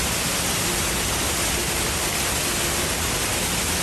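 Water pouring over a concrete spillway weir into churning white water below: a steady, unbroken rush.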